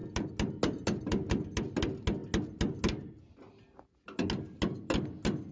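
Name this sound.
hand tool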